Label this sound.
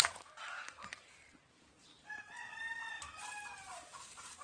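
rooster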